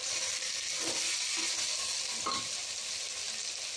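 Chicken and masala frying in an open pressure cooker, sizzling as it is stirred with a spatula; the sizzle is loudest in the first couple of seconds, and there is one short knock about two and a half seconds in.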